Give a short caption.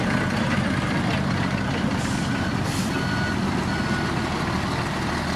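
Heavy diesel dump trucks running and moving slowly, a steady engine rumble, with a reversing alarm beeping on and off.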